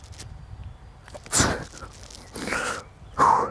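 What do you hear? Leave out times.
A man's forceful, breathy exhalations while doing chin-ups, a sharp breath out with each pull.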